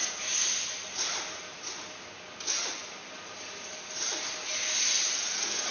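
Factory workshop noise: a steady machine hum under a hiss that swells and fades several times, with a few sharp metal knocks from aluminium scaffolding frames being assembled on a steel bench.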